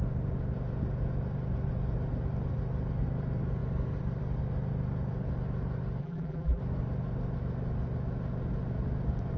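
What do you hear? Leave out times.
Yamaha MT-07's parallel-twin engine running through an Akrapovic full exhaust at a steady cruise, an even low drone with no revving.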